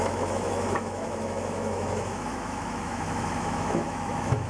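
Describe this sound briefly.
Liebherr R911B crawler excavator's diesel engine running, its note rising and falling with the load as the machine tracks and swings its boom. A few sharp knocks now and then.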